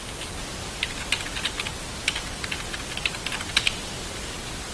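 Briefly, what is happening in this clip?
Typing on a computer keyboard.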